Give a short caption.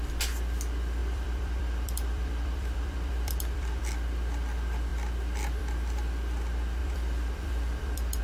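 A retractable pen being clicked, about ten sharp clicks at irregular intervals, over a steady low hum.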